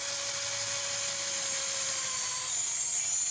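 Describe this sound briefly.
Handheld electric drill boring holes into the old wooden handle stub lodged in a sledgehammer head's eye, to drill the old handle out.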